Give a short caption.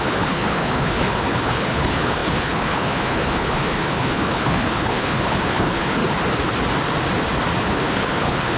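A steep mountain creek pouring over a waterfall into the pool below: a steady, unchanging rush of white water.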